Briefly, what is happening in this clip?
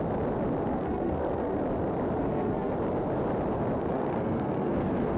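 In-flight noise picked up by the camera on a SkyCruise 2400 RC model plane: a loud, steady rush with no distinct tone.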